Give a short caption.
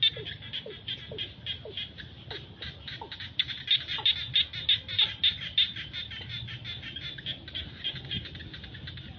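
Frog chorus in flooded rice paddies: many fast, pulsed calls overlapping.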